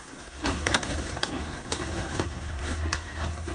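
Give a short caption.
Close-up crunching and chewing of wavy potato chips, bite after bite, with sharp crunches among steadier chewing.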